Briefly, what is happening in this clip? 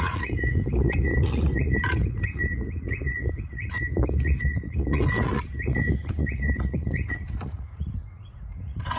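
Bricklaying with a small trowel: irregular sharp clicks, knocks and scrapes of steel on brick and mortar as bricks are set on the wall and tapped down.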